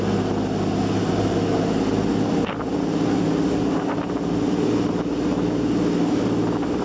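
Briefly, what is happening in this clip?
Motorboat engine running under way.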